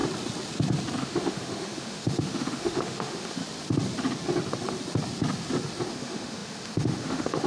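Fireworks going off: irregular sharp bangs about a second apart, with lighter crackling pops between them.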